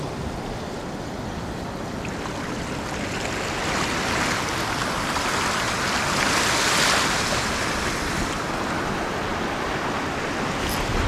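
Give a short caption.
Wind buffeting the microphone over small waves washing onto a sandy shore.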